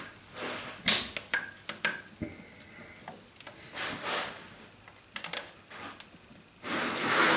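Scattered sharp clicks and knocks of a blue segmented plastic coolant hose being forced by hand onto its fitting, with a rush of noise about a second long near the end.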